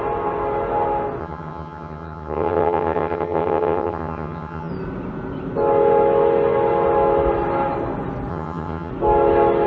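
Locomotive air horn sounding repeated blasts for a grade crossing, each blast a chord of several steady tones, with short gaps between them and the last blast shorter. A low train rumble runs underneath.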